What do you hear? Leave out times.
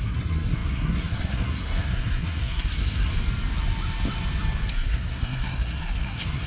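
Distant concrete mixer truck running as it creeps slowly toward the site: a low, steady rumble with faint engine tones above it.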